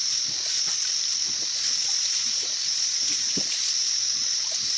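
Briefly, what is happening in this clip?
Rural outdoor ambience.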